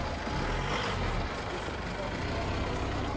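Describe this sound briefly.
Isuzu D-Max pickup's diesel engine running under load as the truck tries to drive free on a snowy, icy road.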